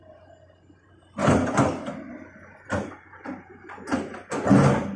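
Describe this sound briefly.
Hitachi hydraulic excavator pushing into brush and trees.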